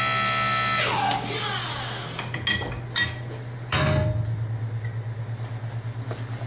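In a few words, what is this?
motor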